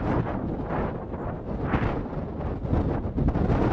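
Wind buffeting the microphone outdoors, a gusting, rumbling noise that swells and dips unevenly.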